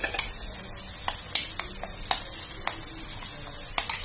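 Shallots, garlic and ginger frying in ghee with a steady sizzle, with scattered light clicks of a spoon against a ceramic bowl as spice paste is stirred.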